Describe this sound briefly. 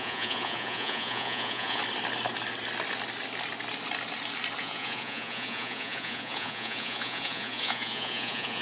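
Top-loading washing machine filling: water gushing steadily from the inlet into the drum, over a steady low hum.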